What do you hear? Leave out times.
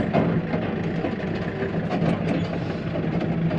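Tractor engine running, heard from inside the cab, its note shifting a few times as it is driven. Occasional clunks.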